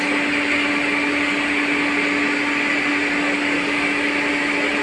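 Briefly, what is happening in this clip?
Steady electrical hum with a held whining tone inside an LVS-86 tram car's passenger cabin.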